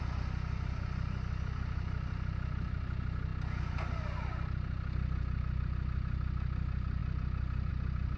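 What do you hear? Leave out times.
Land Rover Defender's engine idling steadily while the vehicle sits nose-down in a washout, its line held ready for a recovery.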